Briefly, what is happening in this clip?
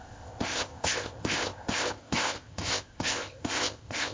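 A rubber inner tube being scraped with a flat abrading tool around the puncture, roughening the rubber so patch solution and a patch will stick.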